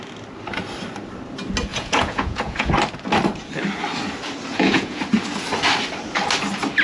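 Knocks, clicks and clunks of a Velux roof window sash being handled and moved in its frame. The sharpest knock comes about two-thirds of the way in.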